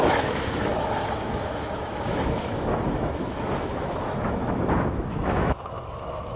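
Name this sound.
skateboard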